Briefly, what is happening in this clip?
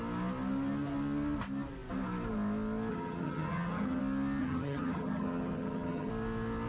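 Honda Civic VTi race car's 1.6-litre four-cylinder engine heard from inside the cabin, pulling hard from a standing start.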